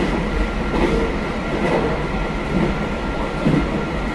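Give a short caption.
JR Hokkaido KiHa 201 series diesel railcar running along the line.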